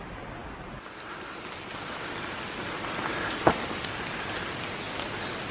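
Steady hiss of rain and running water in a wood, a little fuller from about half a second in, with one sharp click a little past halfway.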